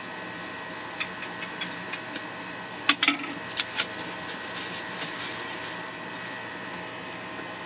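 Plastic wrap on a phone box being pierced and torn open with a pen tip, then the box handled: scattered small clicks, a burst of sharp crackles about three seconds in, then rustling. A steady hum runs underneath.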